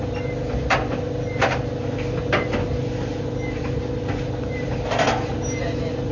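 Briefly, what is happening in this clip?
White Knight tumble dryer running: a steady motor hum with a constant tone, while the clothes tumbling in the turning drum give a handful of short sharp knocks and clicks.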